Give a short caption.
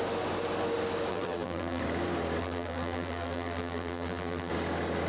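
A 1963 Lincoln SA-200 Red Face Pipeliner engine-driven welder running steadily.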